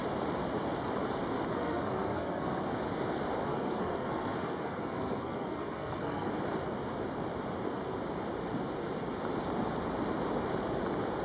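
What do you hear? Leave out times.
Creek in flood rushing in fast, churning whitewater: a loud, steady rush of water.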